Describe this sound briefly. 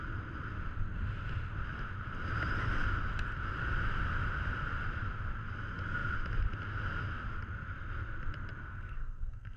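Skis running through deep powder snow, heard from the skier's own camera with wind on its microphone: a steady rushing that swells and fades with the turns. A few sharp knocks cut through it.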